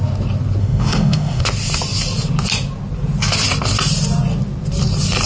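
A sheet of paper rustling and being creased as it is folded corner to corner into a triangle, with a few sharp crinkles, the loudest about two and a half seconds in. A low steady hum runs underneath.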